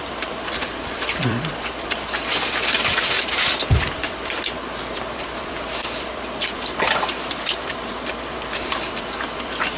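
A person chewing stir-fried pork close to the microphone: a run of small wet mouth clicks and smacks, denser for a moment before a dull thump about four seconds in, and a sharper click near seven seconds.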